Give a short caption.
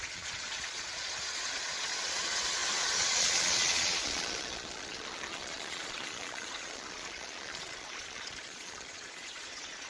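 Floodwater running over a street, a steady rush of water.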